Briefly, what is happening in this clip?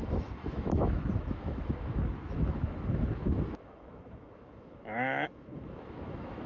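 Wind buffeting the microphone in uneven gusts, a low rumbling roar that surges and drops.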